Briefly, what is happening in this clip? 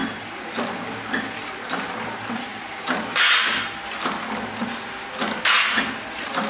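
Mechanical power press cutting fan-blade blanks from sheet metal.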